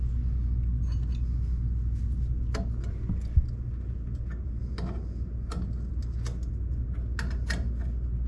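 Scattered light metallic clicks and clinks of hand tools and suspension parts being handled at a pickup truck's front upper control arm and ball joint, over a steady low hum. A duller knock about three and a half seconds in.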